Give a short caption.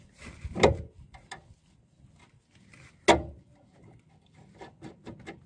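Metal clicks and knocks from a new anti-roll bar link being fitted to the lower control arm by hand.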